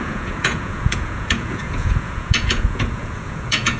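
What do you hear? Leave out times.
A ratchet wrench clicking in short runs and metal tools clinking against steel as bolts are tightened. The clicks come irregularly.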